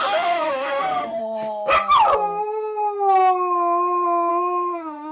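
Pet dog howling: wavering howls, a short sharp yelp about one and a half seconds in, then one long, steady howl that slowly drops in pitch and fades near the end.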